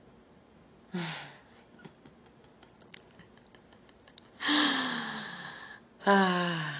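A woman's voice sighing three times, each with a falling pitch: a short sigh about one and a half seconds in, then two long, breathy sighs, one about four and a half seconds in and the next straight after it.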